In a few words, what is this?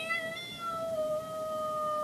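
cry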